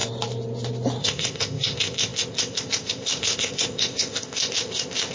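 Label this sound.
playing cards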